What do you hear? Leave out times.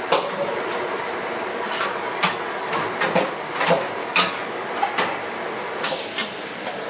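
Thick lamb curry in coconut milk boiling in a pot.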